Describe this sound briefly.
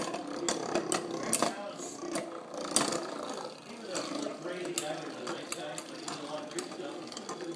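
Metal Beyblade spinning tops whirring and rattling in a plastic stadium, with many sharp clicks as they strike each other and the stadium walls.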